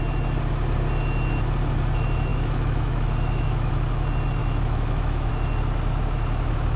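Old loader's Cummins diesel engine running steadily while its reversing alarm beeps about once a second, as the loader backs up to pull fence wire tight.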